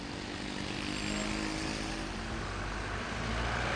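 Street traffic: motor vehicles, including a motorcycle, passing on the road, engine noise growing a little louder after the first second.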